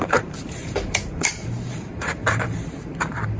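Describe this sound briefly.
Ruger Speed Six 9mm revolver being handled.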